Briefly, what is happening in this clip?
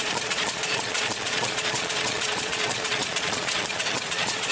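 SUNHOPE 518TH flat paper-bag handle making unit running at production speed: a steady, dense mechanical clatter of fast ticking.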